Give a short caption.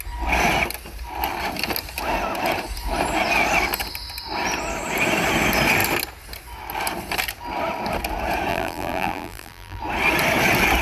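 Radio-controlled scale crawler's electric motor and gears whirring in short stop-start bursts as the throttle is worked.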